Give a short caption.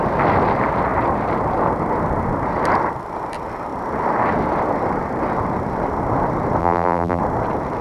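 Wind and road noise picked up by a camera riding on a moving bicycle: a steady rushing hiss.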